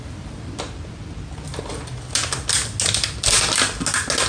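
A plastic soft-bait package being pulled open by hand: a quiet start, then quick crinkling and clicking from about halfway in, with one sharp crack of the plastic near the end.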